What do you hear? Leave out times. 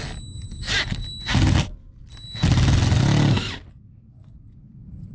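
Cordless impact driver driving screws through a diamond-plate metal wall into pilot holes, in three bursts of whirring and hammering.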